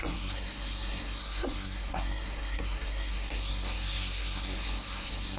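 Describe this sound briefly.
Carbonated water fizzing in a glass with raisins in it: a steady fizzing hiss, with about ten small sharp clicks scattered through it.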